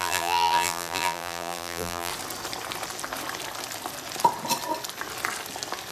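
A spoon scrapes and clinks against a plate, then stirs in a pan, over the steady hiss of thick curry gravy simmering at the boil. The clinks and scrapes come in clusters near the start and again about four and a half seconds in.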